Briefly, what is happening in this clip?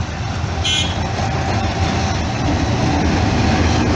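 Diesel-electric locomotive hauling a passenger train past at close range.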